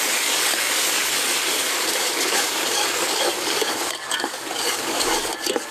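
Dark sauce sizzling hard in a hot aluminium pot, a steady hiss, while a metal ladle stirs through it. From about four seconds in, the ladle clicks and scrapes against the pot a few times.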